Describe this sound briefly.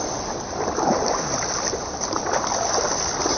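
River water splashing and sloshing as people wade and swim in it, with a steady high chirring of insects behind.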